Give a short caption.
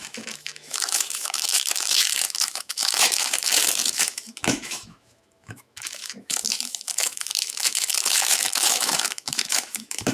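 Foil wrappers of 2021 Bowman baseball card packs being torn open and crinkled by hand.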